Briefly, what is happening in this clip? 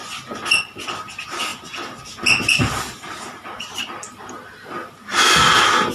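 Dry-erase marker writing on a whiteboard: short squeaks and light taps as the letters are drawn.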